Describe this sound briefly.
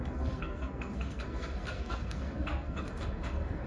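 Cockatiel husking millet seeds off a millet spray with its beak.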